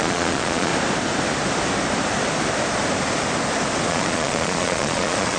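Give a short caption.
Mountain torrent pouring down a stepped stone channel: a loud, steady rush of white water.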